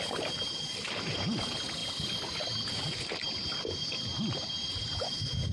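Dry rice straw rustling and crackling in short bursts as it is cut and gathered by hand in a wet paddy, with small sloshes of water and mud, over a steady high-pitched drone.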